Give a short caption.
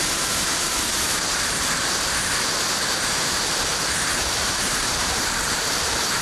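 Wind rushing over the onboard camera of a HobbyKing SkyFun FPV flying wing in flight, with the thin whine of its electric motor shifting pitch as the throttle changes.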